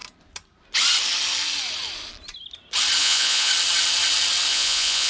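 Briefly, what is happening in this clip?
Cordless drill running in three stretches, working the screw of the deflection-yoke clamp on a CRT's neck.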